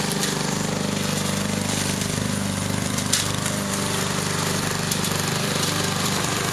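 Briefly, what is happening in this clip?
Remote-controlled lawnmower's small gasoline push-mower engine running steadily at speed.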